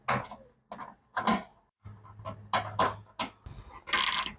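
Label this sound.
cordless drill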